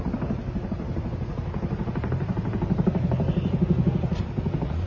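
Tandem-rotor helicopter overhead, its rotor blades beating in a fast, steady rhythm that grows louder toward the middle.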